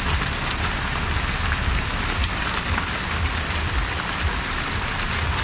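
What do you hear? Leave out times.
Heavy rain pouring onto the open sea surface: a steady, dense hiss with a low rumble underneath.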